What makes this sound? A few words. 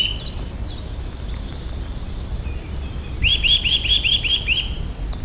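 bird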